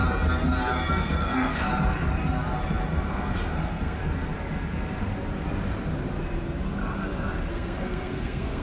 dortmund, phoenix halle, ausstellung hardware medienkunstverein
in grosser ehemaliger industriehalle, medienkunstausstellung, gang durch verschiedene exponate
soundmap nrw
social ambiences/ listen to the people - in & outdoor nearfield recordings